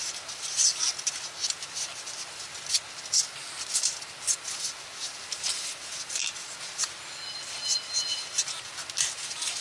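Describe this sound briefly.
Colored copy paper being folded and creased by hand.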